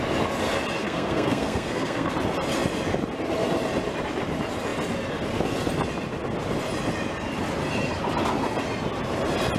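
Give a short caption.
Double-stack container well cars of a CSX freight train rolling past: a steady rumble of steel wheels on rail, with repeated clicks as the wheels pass over rail joints.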